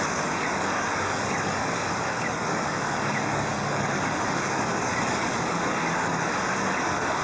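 Steady street traffic noise with a low engine hum underneath and a faint high tick repeating about once a second.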